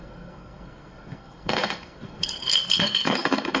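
Small metal trinkets rattling and clinking against a glass jar as it is tipped and shaken to pour them out: a short clatter just before two seconds in, then a quick run of clinks with some ringing near the end.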